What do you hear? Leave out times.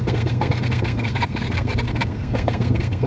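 Felt-tip marker scratching across a paper envelope as addresses are written out, a continuous run of short strokes, with a low steady hum underneath.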